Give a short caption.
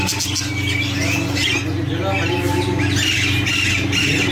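Budgerigars chattering and squawking in a cage, many short warbling chirps one after another.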